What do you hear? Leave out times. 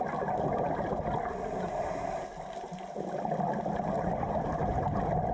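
Scuba diver breathing underwater through a regulator.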